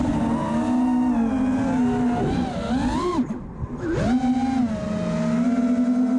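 FPV quadcopter's brushless motors and propellers whining, the pitch rising and falling with the throttle. About halfway through the throttle drops off briefly as the drone flips, then the whine holds steady.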